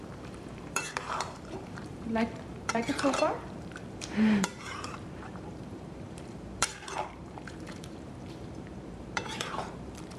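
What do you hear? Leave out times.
Metal spatula scraping and knocking against a steel kadai as chicken, tomatoes and spice masala are stirred, over a steady low sizzle of frying.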